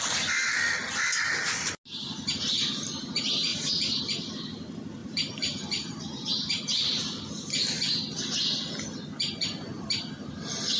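Crows cawing three times, a little under a second apart. After a brief cut, a steady low hum with faint, scattered high chirps.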